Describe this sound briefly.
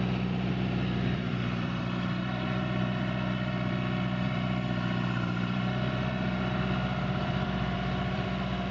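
John Deere tractor's diesel engine running steadily and loud under the load of a plough working through wet, muddy ground.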